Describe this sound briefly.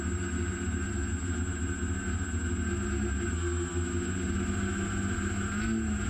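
Heavy-lift quadcopter's electric motors and propellers buzzing steadily in flight, heard from a camera mounted on the craft, the pitch dipping and rising a few times as the throttle changes. A low rumble runs underneath, with a thin high whine throughout.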